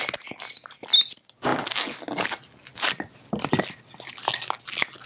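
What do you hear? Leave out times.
A hand pump inflating a long thin latex twisting balloon.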